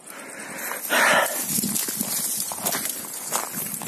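Footsteps on a dry dirt trail, with dry brush rustling: a louder crunch about a second in, then smaller irregular steps and rustles.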